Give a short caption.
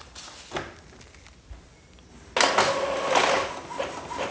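Epson L3210 inkjet printer printing a page: after a few faint clicks.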